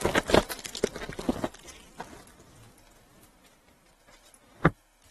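Foil wrapper of a baseball card pack crinkling as the stack of cards is slid out, fading away under two seconds in. Then near silence, broken by a single sharp click near the end.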